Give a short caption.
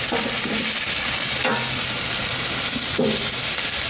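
Butterflied chicken drumsticks sizzling steadily on a charcoal grill's grate as they are flipped with tongs.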